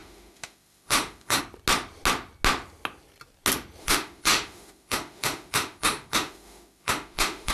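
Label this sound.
hammer on anvil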